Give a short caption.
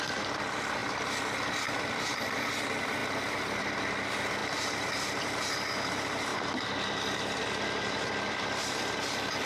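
Car engine idling with the air intake removed, drawing air in through the open throttle body as water is misted into it. It sounds a little like it is misfiring, which the owner puts down to the air filter being off the throttle body.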